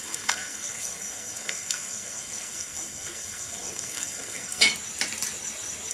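Crickets trilling steadily while an open wood fire crackles with scattered sharp pops; a louder knock comes about four and a half seconds in.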